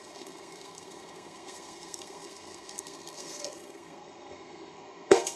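Boiling water poured from a jug onto fried rice in a metal pot: a steady splashing pour that stops about three and a half seconds in. A single sharp knock near the end.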